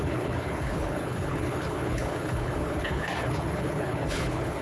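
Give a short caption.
Steady rumbling noise with a few light clicks.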